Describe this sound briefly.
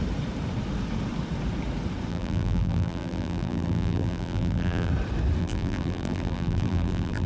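Steady low rumble of wind on the microphone.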